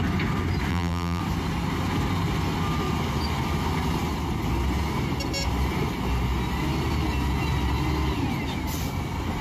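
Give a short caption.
Diesel engines of a Matador wheel loader and a bulldozer running steadily as they push rock and gravel.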